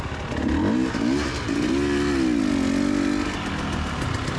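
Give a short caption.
Dirt bike engine running and being revved up and down repeatedly, its pitch rising and falling as the throttle is worked.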